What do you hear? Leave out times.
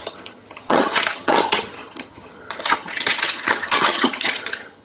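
The perforated cardboard door of an advent calendar is pried and torn open in a run of sharp crackles and tearing noises. The small plastic packet of gummy sweets inside crinkles as it is pulled out.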